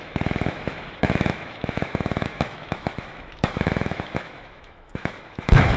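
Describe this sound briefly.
Small-arms gunfire in a field exercise: irregular single rifle shots and short automatic bursts, dozens of them, many with an echoing tail.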